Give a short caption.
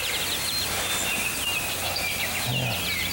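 Songbirds chirping in a busy morning chorus over open grassland: many short, quick whistled notes and chirps overlapping throughout.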